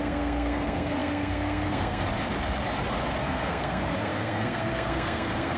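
Two heavy diesel trucks, a semi tractor and a dump truck, pulling hard from a drag-race start at full throttle. Their engines are loud and steady, and they run black smoke as they accelerate.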